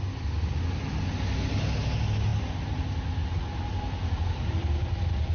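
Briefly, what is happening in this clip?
Road traffic on a town street: cars driving past over a constant low rumble.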